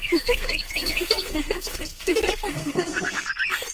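A busy chorus of birds chirping, with many short quick high calls over a dense run of lower, shorter calls. A short buzzy call comes about three seconds in.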